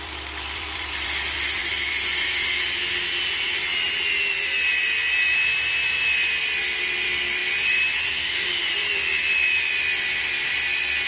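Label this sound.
angle grinder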